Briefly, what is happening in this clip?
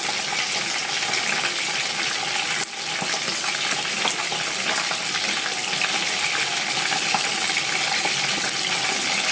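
Hot oil sizzling steadily, with small crackles and pops, as two butterflied dried milkfish (dinaing na bangus) fry in a pan.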